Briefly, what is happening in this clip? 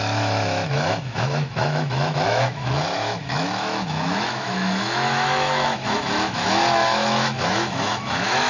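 Monster truck engine revving hard over and over, its pitch sweeping up and down in quick surges as the truck drives and spins.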